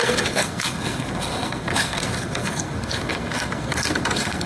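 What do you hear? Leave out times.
Worm-drive hose clamp being tightened with a screwdriver: a quick, uneven run of small metal clicks.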